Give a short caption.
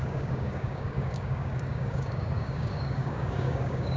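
Small handheld heat gun running steadily: an even fan hum with a rush of air.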